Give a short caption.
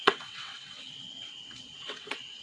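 A steady high-pitched insect drone, with scattered sharp clicks and knocks coming at irregular intervals.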